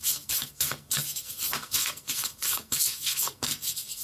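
A deck of astrology oracle cards being shuffled by hand: soft, quick flicks of card against card, about four a second.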